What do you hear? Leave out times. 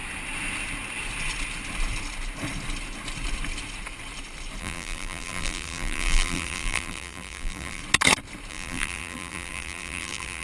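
Giant Glory downhill mountain bike riding fast over a rocky dirt trail: tyres crunching on loose stones and the bike rattling, under wind rumble on the microphone.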